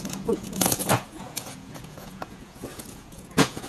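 Large knife chopping through crispy air-fried pork belly on a wooden chopping board: a few sharp crunches as the blade breaks the crackling skin and hits the board, the loudest near the end.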